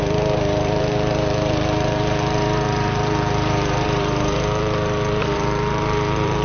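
Petrol lawn mower engine running steadily while mowing, its pitch wavering slightly now and then.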